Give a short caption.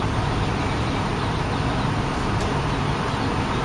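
Mallard duckling peeping: repeated faint, high, short peeps over a steady background hiss.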